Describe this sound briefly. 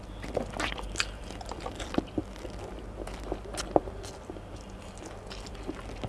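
Close-miked eating: a person biting and chewing braised chicken adobo by hand, with wet mouth sounds and scattered sharp clicks.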